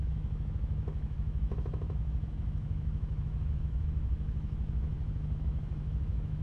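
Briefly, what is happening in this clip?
Motor scooter engine running with a steady low rumble, close to the scooter-mounted camera.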